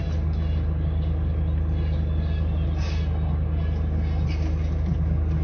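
Van engine idling, a steady low hum heard from inside the cabin.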